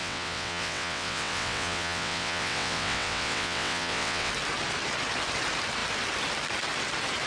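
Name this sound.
rain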